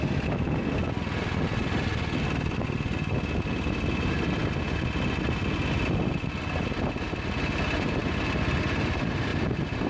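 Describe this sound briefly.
BSA WM20's single-cylinder side-valve engine running steadily as the motorcycle rides along a wet road.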